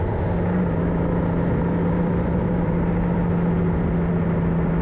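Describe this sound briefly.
MAN LE280B 4x4 truck's diesel engine running under way.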